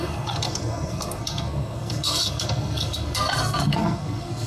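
A metal spoon stirs and scrapes thick spinach curry in a metal pot, with scattered clinks against the pot. Near the end a metal lid is set on the pot.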